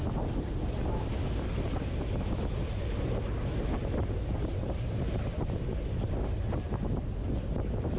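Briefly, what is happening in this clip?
Wind buffeting the microphone over the steady rush of a boat running across open sea, an even, unbroken noise heavy in the low end.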